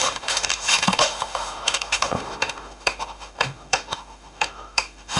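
Irregular clicks and taps of the earphone packaging and box being handled, thinning out about halfway through.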